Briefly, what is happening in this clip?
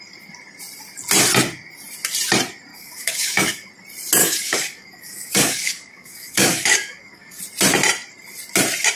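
Kitchen knife cutting through watermelon and striking a stainless steel plate.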